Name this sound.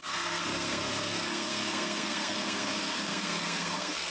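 power tool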